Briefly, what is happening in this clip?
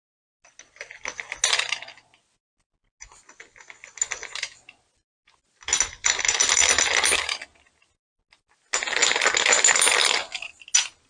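Hand deburring tool scraping along the edges of a machined aluminium block, a rapid chattering rasp in several separate strokes.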